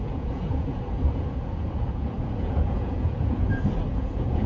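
Interior running noise of a JR East E217-series electric train's motor car at speed: a steady low rumble of wheels on rail with a faint steady tone and occasional knocks, and a louder clatter near the end.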